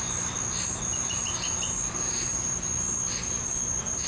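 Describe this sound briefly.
Night-time insect chorus: a steady high-pitched trill.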